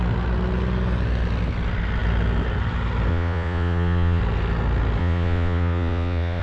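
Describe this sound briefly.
Diesel tractor engines of a Sonalika DI-35, a Farmtrac 60 EPI and a John Deere 5036 D running hard under load, pulling against each other on a chain in a tug of war. Their steady low drone runs on throughout.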